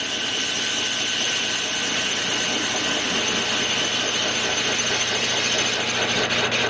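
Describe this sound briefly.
Metal lathe running steadily with a constant whine while a small hand file scrapes against the spinning locomotive wheel.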